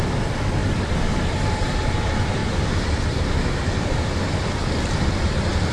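Low, steady rumble of the cruise ship Marina passing close by, mixed with wind buffeting the microphone. A faint steady tone sounds briefly about one and a half seconds in.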